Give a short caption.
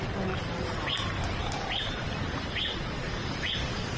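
A bird calling faintly.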